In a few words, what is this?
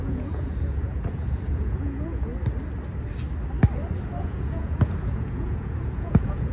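ball kicks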